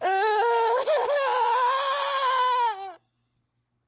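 A woman's long crying wail, one held, wavering note of about three seconds that drops slightly in pitch and stops suddenly.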